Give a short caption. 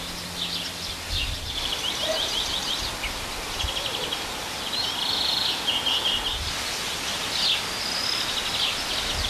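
Syrian woodpecker chicks begging from the nest hole as the parent feeds them.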